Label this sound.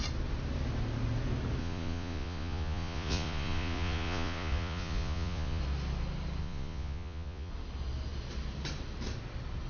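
spoon and pot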